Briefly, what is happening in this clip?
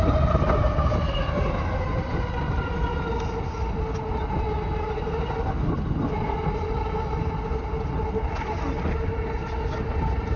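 E233 series electric train running, heard from inside the driver's cab: a steady low rumble of wheels on rail with a steady pitched motor whine.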